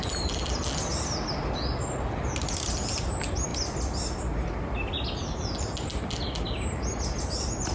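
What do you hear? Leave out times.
Woodland birds chirping and singing in short scattered phrases, over a steady low rumble.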